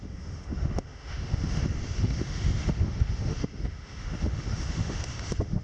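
Gusty wind buffeting the microphone, over the rush of river water as a Suzuki Grand Vitara SUV splashes out of a shallow ford and drives up onto wet gravel.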